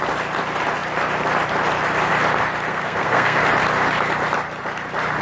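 Audience applauding steadily, easing briefly about four and a half seconds in and picking up again.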